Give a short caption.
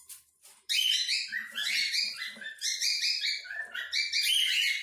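Cockatiel chattering.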